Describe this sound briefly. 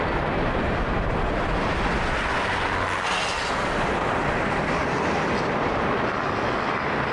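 Wind buffeting the microphone over the steady rush of the Fraser River's rapids.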